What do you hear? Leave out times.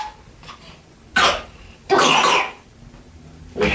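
A person's voice in about six short, breathy, cough-like outbursts with pauses between them.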